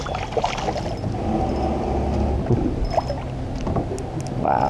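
Water splashing and lapping beside an aluminum boat while a hooked bass thrashes at the surface, with scattered light clicks and knocks from the rod, reel and hull. A brief louder noise comes near the end.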